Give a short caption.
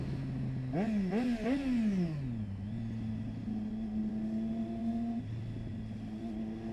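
Triumph Street Triple 675R's 675 cc inline three-cylinder engine running under way at steady revs, with four quick throttle blips where the revs shoot up and drop straight back.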